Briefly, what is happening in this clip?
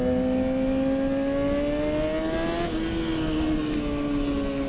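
2019 Kawasaki Ninja ZX-6R's 636 cc inline-four, its stock exhaust can removed, running while the bike is ridden in traffic.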